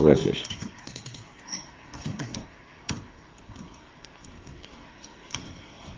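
Irregular keystrokes on a computer keyboard, with a few mouse clicks, as a new search word is typed.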